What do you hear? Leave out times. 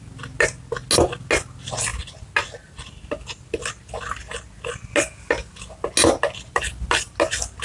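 Metal spoon stirring a gritty coffee-grounds scrub paste in a metal bowl: irregular clicks and scrapes of the spoon against the bowl, with a wet squish of the paste.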